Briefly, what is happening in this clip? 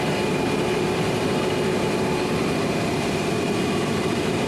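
Combine harvesters running steadily while cutting wheat: engine and threshing machinery giving a continuous, even mechanical noise with a constant hum.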